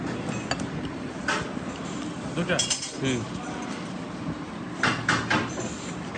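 Dishes and cutlery clinking in a few sharp strokes, in clusters about a second and a half apart, over background chatter.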